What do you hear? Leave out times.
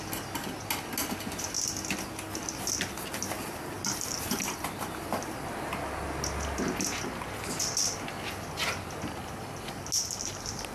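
Chihuahua puppy's and kitten's paws and claws tapping and skittering on a wooden floor while they play with a small ball: scattered light clicks and taps.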